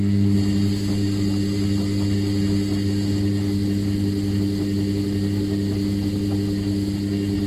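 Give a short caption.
Sharp (Vestel) ES-GFB7145W washing machine turning its drum in the main wash of a 90° boil wash: the motor starts abruptly with a steady hum and the wash water sloshes.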